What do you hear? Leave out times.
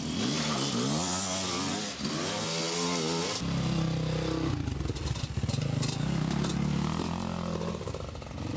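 Enduro dirt-bike engines revving hard on a trail, the pitch rising and falling with the throttle in repeated surges. Several separate passes are cut together, so the sound changes abruptly a few times.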